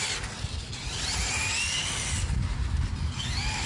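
Tamiya M02L radio-controlled car's electric motor and gears whining as it drives, the pitch rising a couple of times as it speeds up.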